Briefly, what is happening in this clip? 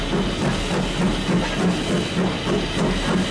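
BR Standard Class 2MT steam locomotive 78022 heard from its own footplate as it runs slowly along a station platform.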